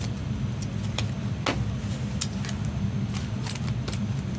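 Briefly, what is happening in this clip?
Light clicks and rustles of trading cards being slid into plastic sleeves and top-loaders.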